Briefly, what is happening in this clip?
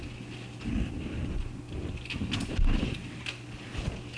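Lettuce leaves being cut and handled: small crisp snips and rustling.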